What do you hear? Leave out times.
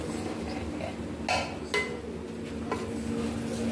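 Long metal spoon stirring and scraping layered biryani rice in an aluminium cooking pot.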